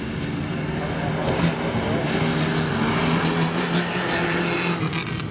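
Engine of a Maruti Gypsy 4x4 off-road race car running hard on a dirt track, its note holding fairly steady with small rises and dips in pitch.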